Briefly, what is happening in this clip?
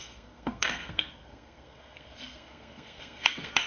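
Plastic spice shaker jars being handled.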